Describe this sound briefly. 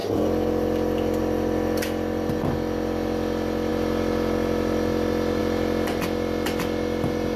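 A pneumatic upholstery staple gun fires a few sharp shots.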